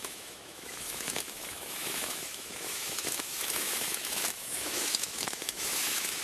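Dry reeds and grass stems crackling and rustling against the body as someone pushes through them on foot, with a steady stream of small snaps and swishes.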